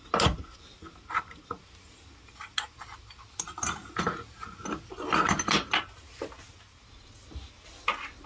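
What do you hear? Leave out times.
Irregular clicks, taps and knocks of small metal and plywood parts being handled and fitted together by hand: a bolt, washer and wooden blocks going into a plywood jig with steel guide rods.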